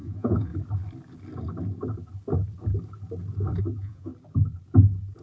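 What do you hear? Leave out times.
Water slapping and knocking against the hull of a small fishing boat in a chop, with irregular thumps as the net line and its float are hauled over the side.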